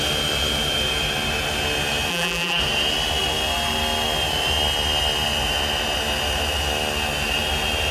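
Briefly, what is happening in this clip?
Drone Duster Z-LION-10 agricultural multirotor drone's electric motors and propellers running with a steady, slightly wavering high whine as it flies spreading powder, fading gradually as it moves away.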